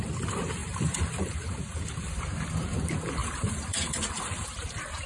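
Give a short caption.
Water sloshing around people wading and shifting an aluminum boat hull in shallow water, with wind rumble on the phone microphone and occasional knocks against the hull.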